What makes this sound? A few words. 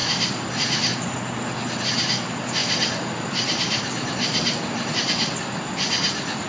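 cricket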